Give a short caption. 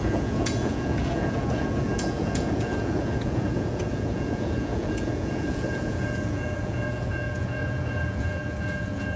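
A freight train's empty log wagons rolling past close by: a steady heavy rumble of wheels on rail with clatter and occasional sharp clicks. A steady high-pitched tone runs through it.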